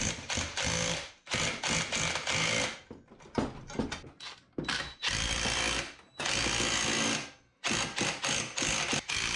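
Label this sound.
impact driver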